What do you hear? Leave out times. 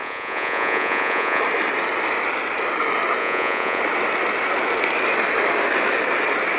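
Static hissing from a portable AM radio's speaker tuned to a weak station.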